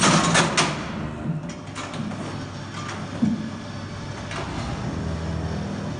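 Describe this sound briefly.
Steel gates and bars of a cow hoof-trimming chute clanking and rattling several times as a dairy cow is moved in and held.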